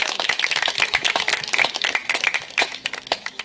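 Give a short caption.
Audience applauding.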